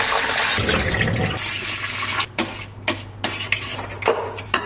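Tap water running into a rice cooker's inner pot of rice for about two and a half seconds, then stops. After it, a string of short clicks and knocks as the cooker is handled.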